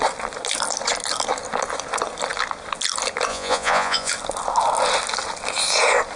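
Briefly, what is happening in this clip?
Close-miked eating sounds of inari sushi, fried tofu pouches of rice with creamy and shredded toppings, being bitten and chewed: a dense run of small wet clicks and crackles.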